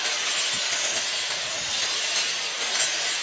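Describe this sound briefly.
Corded electric angle grinder running with its disc against a steel bar: a steady, hissing grind of abrasive on metal with the motor's whine.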